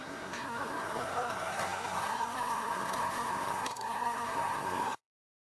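Background noise of a busy warehouse store, with a whine that rises in pitch and then holds steady. The sound cuts off abruptly to silence about four and a half seconds in.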